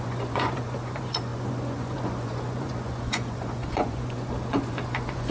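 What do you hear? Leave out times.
Light clicks and knocks at uneven intervals, about seven in all, as a part is handled and hooked into place in a truck's engine bay, over a faint steady low hum.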